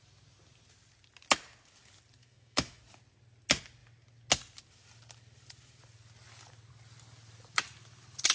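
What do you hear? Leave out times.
Machete chopping into a small tree.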